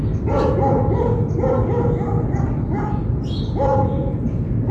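A pet giving a series of short, high-pitched cries, about one a second.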